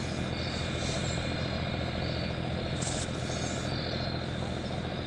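Truck engines running in the background, a steady low rumble that does not change.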